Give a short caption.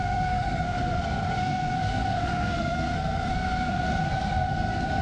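FPV quadcopter's brushless motors whining, a steady high tone that wavers slightly in pitch with the throttle, over low wind rumble on the onboard camera's microphone.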